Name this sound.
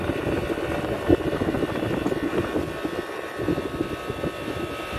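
air conditioner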